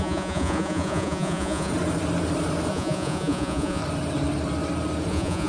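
A motor grader's diesel engine running hard as its front plow blade cuts through deep snow, over a steady rushing noise of snow being thrown aside.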